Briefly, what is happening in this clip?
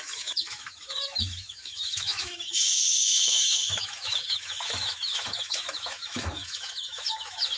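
A brooder full of 13-day-old local chicks peeping constantly, many short high cheeps overlapping.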